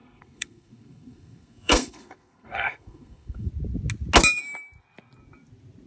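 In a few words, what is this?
pistol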